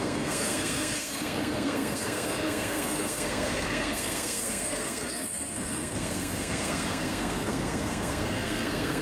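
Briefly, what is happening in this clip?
Double-stack intermodal well cars rolling slowly past close by: steady rumble and clatter of steel wheels on the rails, with a couple of brief thin wheel squeals.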